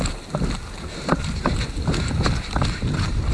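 Footsteps on a dirt and leaf-litter forest floor, with irregular thuds and rustles, over a steady low rumble of wind buffeting the camera microphone.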